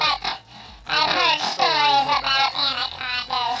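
A comic elf character's voice babbling unintelligible nonsense in reply to a question, with a short pause about a second in.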